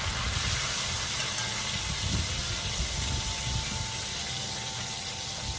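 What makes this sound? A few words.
frying steak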